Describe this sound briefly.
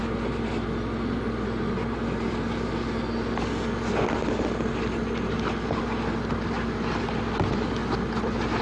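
Handling noise from canvas high-top sneakers and their laces: scattered sharp clicks and knocks, with a few short rustling scuffs, over a steady hum.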